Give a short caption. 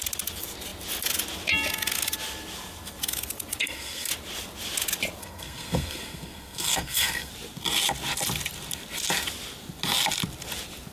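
Irregular sharp clicks, knocks and scrapes.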